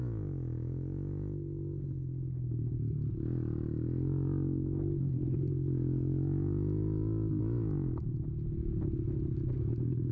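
Kawasaki KLX110 pit bike's small single-cylinder four-stroke engine running under way, heard close up from the bike. The revs climb and fall several times with the throttle, dropping sharply near the end.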